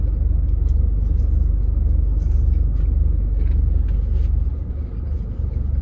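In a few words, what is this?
car interior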